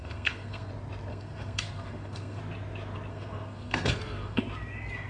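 Metal fork clicking and scraping against a cut-glass salad bowl while salad is picked up: a few light, separate clicks, with a small cluster about three and a half seconds in.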